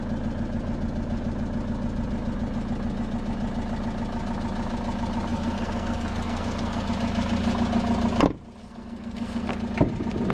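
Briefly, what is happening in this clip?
Citroën Jumper 2.2 HDi four-cylinder diesel idling steadily.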